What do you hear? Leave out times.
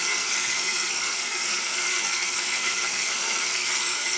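Large belt-driven band saw mill running.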